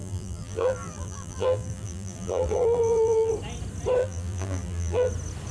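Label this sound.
dog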